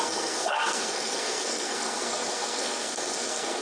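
Food sizzling steadily on a hot gas barbecue grill while roasted red peppers are lifted off with tongs, with two brief, sharp sounds in the first second.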